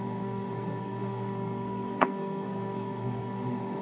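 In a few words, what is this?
mouse click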